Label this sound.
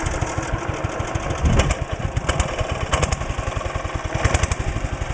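tractor engine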